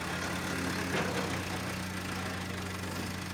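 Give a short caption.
Heavy diesel engine idling steadily.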